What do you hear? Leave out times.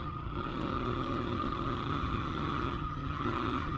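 Off-road motorcycle engine running under way, revving up and down again and again as it is ridden along a trail.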